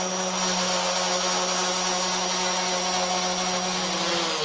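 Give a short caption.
Electric random orbit sander with 80-grit paper running steadily against a hardwood panel.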